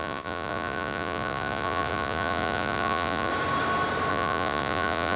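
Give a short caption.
EWS Class 66 diesel locomotive 66232.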